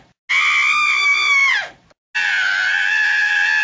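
A person's high-pitched scream, held at a steady pitch for about a second and a half and then falling away, repeated with short silent breaks: the tail of one scream, then two more, the last one a little lower. The repeats are nearly identical in shape.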